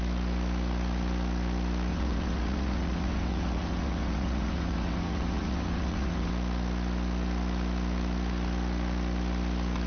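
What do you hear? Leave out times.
A loud, steady, unchanging hum from the grounded FPV quadcopter: a stack of even tones over a hiss.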